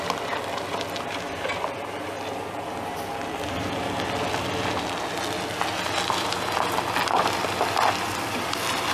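A pickup's 5.7 L V8 gas engine running steadily, with a few sharp clicks and knocks about six and a half to eight and a half seconds in.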